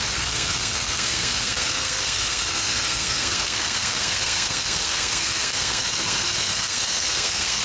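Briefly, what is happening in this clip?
Red pyrotechnic torch (Lesli Event Torch Red) burning with a steady hiss.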